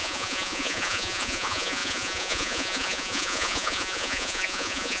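Small landscape waterfall spilling over rocks into a pool: a steady splashing of falling water.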